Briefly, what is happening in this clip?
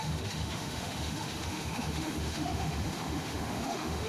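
Vishal 435 combine harvester's diesel engine running steadily under load, with the rumble of its cutter bar and threshing drum as it harvests paddy. It grows somewhat louder as the machine draws close.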